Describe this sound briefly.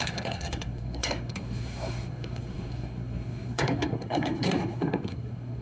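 Scattered small clicks and rustles from the hand-threading of a strain relief nut onto a dishwasher's metal junction box, with the power cord wires being handled against the sheet metal.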